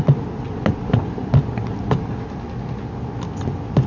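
Hands handling small epoxy tubes and a clear plastic tray: a few separate light clicks and taps, spaced irregularly.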